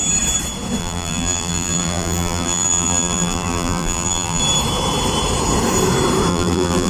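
Electric commuter train pulling away from the platform, its rumble growing steadily louder as the carriages pass and pick up speed. A faint high squeal comes and goes over it.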